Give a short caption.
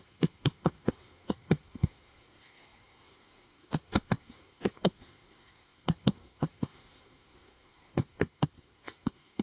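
A long series of sharp knocks or taps.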